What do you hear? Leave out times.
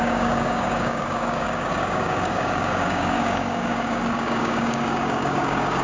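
Kenworth pickup-conversion truck's diesel engine running steadily at low speed as the truck rolls past.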